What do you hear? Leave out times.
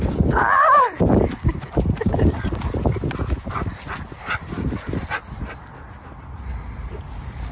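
Dogs running and playing close to the microphone.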